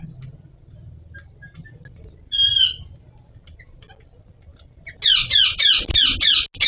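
Ringneck parakeet calls: one short call about two and a half seconds in, then near the end a louder, fast run of about eight repeated notes, each falling in pitch.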